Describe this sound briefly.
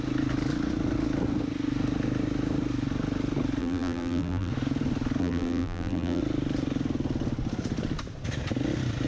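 Husqvarna FE 250 four-stroke single-cylinder enduro motorcycle engine running under load on a rocky trail, mostly at a steady pitch.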